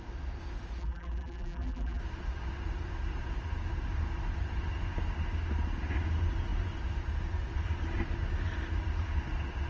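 Wind rushing over an action camera's microphone during a tandem paraglider flight: a steady low rumble that grows a little louder partway through.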